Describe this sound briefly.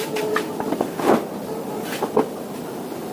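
Stiff plastic sheet being unrolled and stood on edge to form a chick brooder ring: rustles with irregular sharp clicks and knocks.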